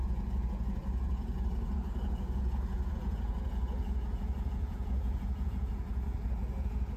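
The engine of a black 1955 Chevrolet two-door idling with a steady, low, pulsing rumble.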